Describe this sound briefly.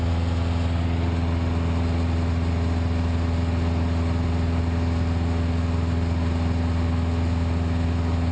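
Cessna 172's piston engine and propeller droning steadily in cruise flight, heard inside the cabin: a loud, even low hum with steady tones above it.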